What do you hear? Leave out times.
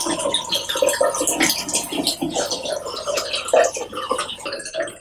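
Water from a tap running and splattering into a bathroom sink.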